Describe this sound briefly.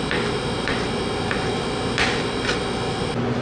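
Coffee-shop work sounds.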